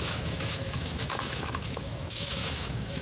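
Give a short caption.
Hands crushing a dry, crumbly grey block and sifting the loose gritty powder through the fingers: continuous dry crunching and trickling with many small crackles.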